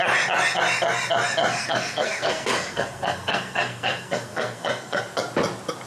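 A man laughing hard, a long run of quick ha-ha pulses about five a second that slow and fade toward the end. A sharp click comes about two and a half seconds in.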